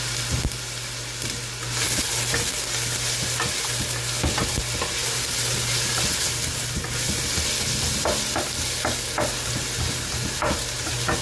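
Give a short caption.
Diced onion frying in hot olive oil in a stainless steel pan, a steady sizzle, with a wooden spoon tapping and scraping against the pan as it is stirred.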